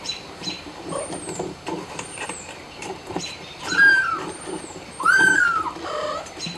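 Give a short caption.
Kitten mewing.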